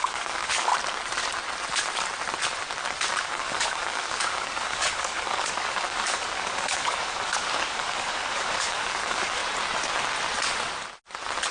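Soft, steady rain: an even hiss with many separate drops ticking on a surface. The sound cuts out for a moment about eleven seconds in, then carries on the same.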